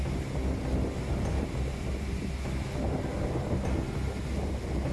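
Steady roar of a large waterfall in full flow, with wind buffeting the microphone.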